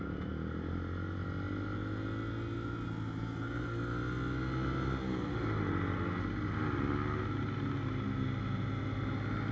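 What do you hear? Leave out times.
Motorcycle engine under way.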